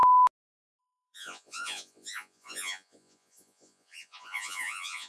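Test-card beep: a loud, steady 1 kHz tone lasting about a second, laid over colour bars as an editing transition. It is followed by a few faint, high, wavering sounds.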